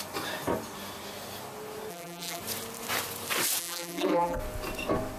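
A new brake disc being fitted onto the car's hub over the wheel studs: a few light metal knocks and clinks, with a short scraping rustle about three and a half seconds in.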